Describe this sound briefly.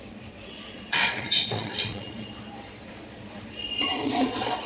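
Metal pressure cooker lid clanking as it is turned and lifted off.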